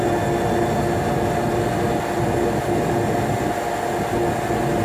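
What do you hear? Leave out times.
GE H80 turboprop engine of a de Havilland Otter floatplane running steadily as the plane taxis on the water, heard from inside the cabin.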